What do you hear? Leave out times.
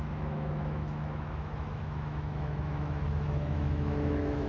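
Steady low rumble and hum of distant road traffic.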